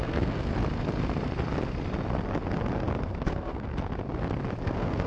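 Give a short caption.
Harley-Davidson V-twin motorcycle engine accelerating.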